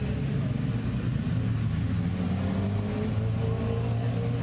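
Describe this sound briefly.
Motor vehicle engines running, their pitch rising several times as they rev and accelerate.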